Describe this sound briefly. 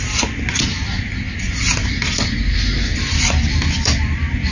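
Pokémon trading cards being flipped through one at a time.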